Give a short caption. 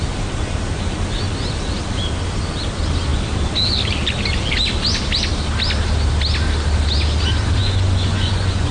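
Small birds chirping and singing in scattered bursts over a steady low rumble.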